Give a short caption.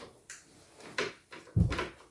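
Screwdriver working the screws in the plastic housing of a CNY E900 embroidery machine: scattered clicks and scraping, with a few sharper knocks from handling the casing.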